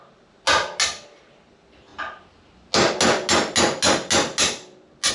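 Hammer tapping on a propshaft universal joint, knocking at the C-clip that holds a bearing cap in. Two sharp metallic taps, a pause, then a quick run of about seven taps at roughly four a second, and one more near the end.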